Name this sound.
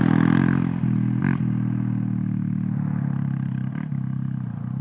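dirt bike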